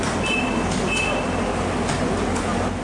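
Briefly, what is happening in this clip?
Busy fish market background noise, a steady din with scattered clicks and knocks.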